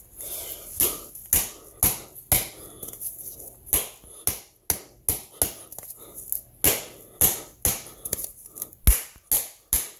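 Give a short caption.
A hand-held can opener working its way around the lid of a can of Spam, making short sharp clicks.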